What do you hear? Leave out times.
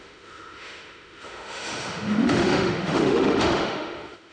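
A rapid series of heavy thuds and whooshing swishes.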